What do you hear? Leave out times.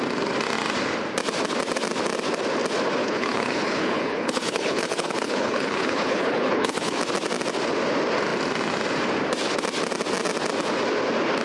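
Professional fireworks display: a continuous, dense barrage of aerial shell bursts and crackling, the bangs following one another with no pause.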